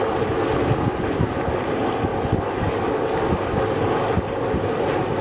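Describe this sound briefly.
Coastguard search-and-rescue helicopter hovering low over the sea: its rotor and turbine engines run steadily and loudly, with a thin high whine over them.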